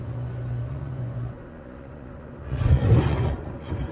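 A low steady hum that stops about one and a half seconds in. Then, near three seconds in, a loud rumbling scrape lasting under a second as a glass baking dish is slid across the counter.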